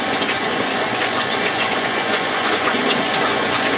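CNC plasma torch cutting steel plate on a water table, the arc at the water's surface: a steady hiss with faint crackling throughout.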